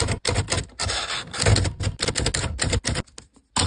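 Manual typewriter keys striking in a quick, irregular run of sharp clacks, with one heavier clack near the middle and a brief pause before a last strike near the end.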